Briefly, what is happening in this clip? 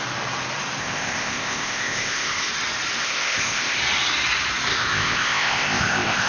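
Postwar Lionel 221 O-gauge steam locomotive running along the track.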